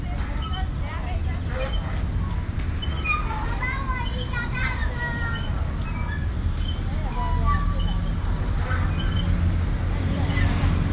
Shalun Rd., Tamsui Dist., New Taipei City - Swing
Traffic Sound, Children Playground, Sitting next to the park, Swing
Tamsui District, New Taipei City, Taiwan